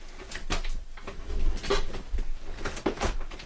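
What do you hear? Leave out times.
Someone rummaging off-camera for a sheet of cardstock.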